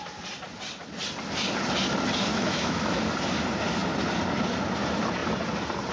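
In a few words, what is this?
steam locomotive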